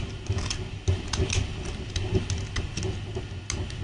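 Craft knife blade scraping and trimming plastic stringing off a 3D-printed PLA part: irregular small clicks and scrapes as the blade catches the edges, with the part handled in the hands.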